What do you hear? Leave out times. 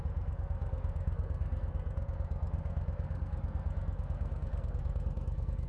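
Yamaha V Star 950's air-cooled, fuel-injected 950cc V-twin idling steadily through its chrome two-into-one exhaust, running nice and quiet.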